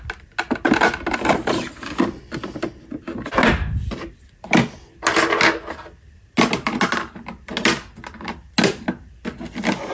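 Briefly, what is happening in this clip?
Makeup containers and a clear acrylic organizer tray being handled on a desk: an irregular run of plastic clicks, taps and knocks.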